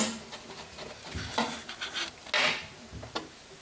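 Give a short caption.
Screwdriver clicking and scraping as screws are driven into the element cover of an electric water heater.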